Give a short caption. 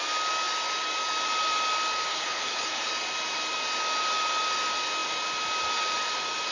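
Handheld hair dryer blowing steadily with a motor whine, drying chalk paste.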